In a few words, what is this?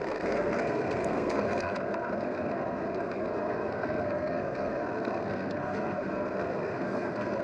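vehicle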